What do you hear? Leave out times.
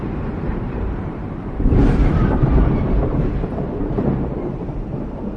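Thunder rolling and rumbling.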